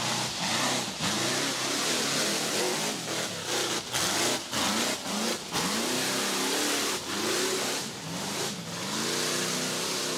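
Rock racing buggy's engine revving hard in repeated bursts under load on a steep rock climb, its pitch sweeping up and falling back about once a second, with brief drops between throttle stabs.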